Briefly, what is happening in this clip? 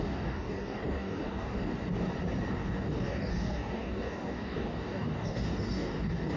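Amtrak Superliner bilevel passenger cars rolling past as the train pulls out: a steady rumble and clatter of steel wheels on rail, with a faint wheel squeal now and then.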